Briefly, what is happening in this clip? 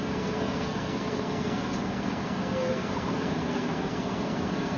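A UTDC CLRV streetcar running along the track, heard from inside the passenger cabin: a steady hum over the rumble of wheels on rail.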